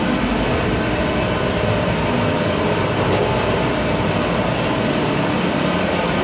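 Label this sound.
ship engine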